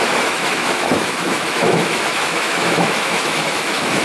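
Heavy tropical rain pouring steadily onto tiled and corrugated roofs, with thunder rumbling in low swells about one, two and three seconds in.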